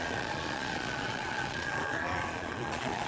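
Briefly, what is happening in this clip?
Slot cars' small electric motors whining steadily as the cars race around the track, with a few sharp clacks.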